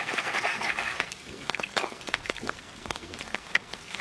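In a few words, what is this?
popcorn pan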